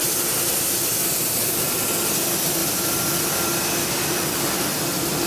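Plastic wicket bag making machine running: a loud, even hiss, strongest in the treble, over a faint steady hum.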